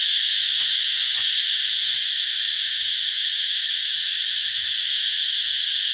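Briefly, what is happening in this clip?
Steady, loud insect chorus: a continuous high buzzing that holds level throughout.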